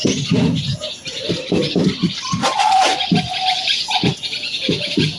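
Felt-tip marker squeaking and tapping on a whiteboard as words are handwritten: a run of short, faint strokes with a few brief squeaks.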